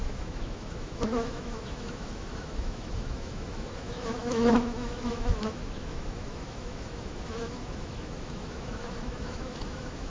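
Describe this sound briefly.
Honey bees buzzing over an open hive: a steady hum.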